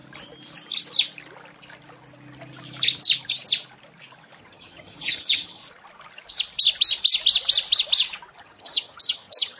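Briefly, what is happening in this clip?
Female bar-winged prinia (ciblek) calling to draw a male.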